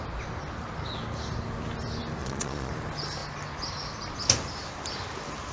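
A car door shuts once with a short, sharp clack about four seconds in, over faint bird chirps and low held tones.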